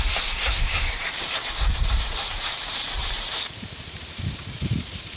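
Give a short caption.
Hand sanding of cured body filler on a car's wheel arch with 400-grit sandpaper held in the hand: quick, even back-and-forth rasping strokes, a final fine-grit pass to smooth the edge.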